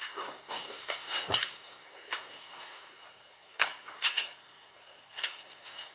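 Handling noise from a two-core parallel wire being worked in the fingers: soft rustling of the plastic insulation, with several sharp clicks and ticks spread through, the sharpest about one and a half seconds in and around four seconds in.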